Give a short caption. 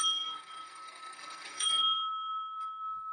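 Antique Dutch stoelklok (chair clock) striking on its bell after its cord is pulled: the strike train whirs and clicks.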